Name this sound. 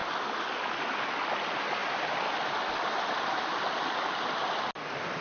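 waterfall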